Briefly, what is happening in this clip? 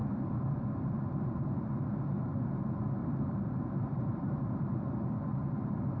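Jet airliner cabin noise at cruise: a steady low drone of engines and rushing air, with a faint steady hum above it.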